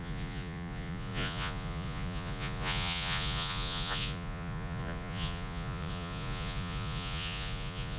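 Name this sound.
scissors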